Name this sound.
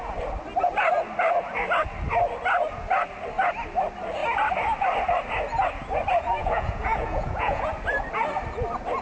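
dog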